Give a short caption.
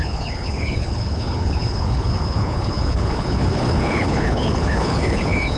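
Outdoor nature ambience.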